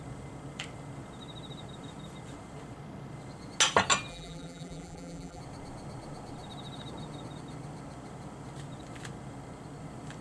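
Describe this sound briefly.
Kitchen knife cutting through mushroom stems onto a wooden cutting board.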